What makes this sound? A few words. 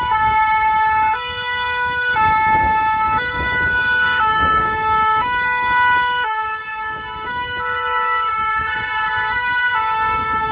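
siren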